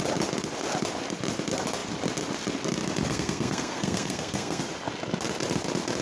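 Many fireworks and firecrackers going off at once in a continuous barrage: overlapping bangs and crackling with no pause.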